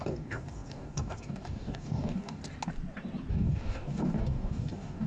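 Irregular small clicks and knocks of fishing pliers and gear being handled on a boat deck, with a sharper click near the end.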